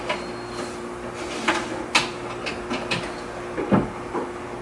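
Scattered light clicks and knocks of cables and plugs being handled behind a TV stand, the strongest knock about four seconds in, over a faint steady hum.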